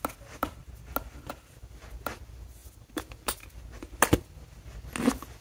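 Soft, irregular taps and clicks of hands meeting and brushing against each other and a fleece jacket while signing in ASL, over near silence; the sharpest double tap comes about four seconds in, followed by a short rustle.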